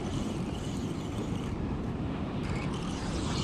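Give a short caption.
Steady rumble of wind on the microphone and surf breaking on the beach.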